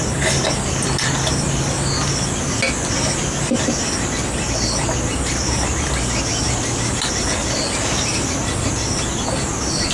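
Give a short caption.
Steady high-pitched insect chirping, an even pulsing chorus, with scattered short sharp clicks and scrapes of fingers against a metal plate as rice is eaten by hand.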